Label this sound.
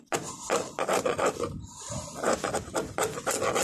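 chisel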